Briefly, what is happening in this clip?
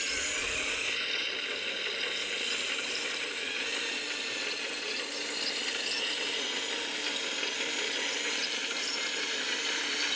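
Hydraulic pump of a Kabolite 336 RC hydraulic excavator running while the excavator works, a steady high-pitched whine with wavering tones under it as the hydraulics take load.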